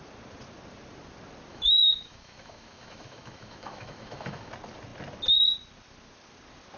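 Red-bellied parrot giving two short, high whistled calls about three and a half seconds apart, each a brief clear note with a slight upward inflection.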